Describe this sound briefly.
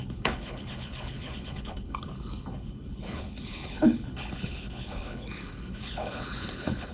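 Sharpie marker drawing on paper: faint scratching and rubbing of the felt tip as it moves across the sheet, with a few soft clicks.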